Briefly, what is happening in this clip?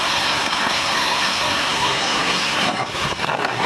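Small motor scooter engines running at cruising speed, with a steady rush of wind over the microphone.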